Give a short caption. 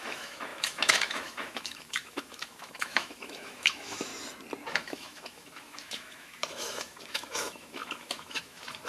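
Close-miked eating of spicy instant noodles and sausage: chewing, slurping and biting, with many short wet mouth smacks and a few louder slurps.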